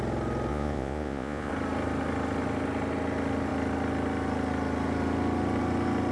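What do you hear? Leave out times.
Four-wheeler (ATV) engine running steadily while being ridden.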